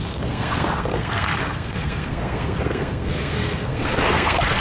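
Wind rumbling on the microphone at the shoreline, with a few soft scrapes of wet sand and gravel as a sand-covered catfish is picked up by hand.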